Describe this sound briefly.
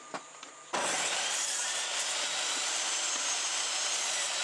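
DeWalt jobsite table saw running and cutting pine blocks in two steady stretches, with a steady motor whine.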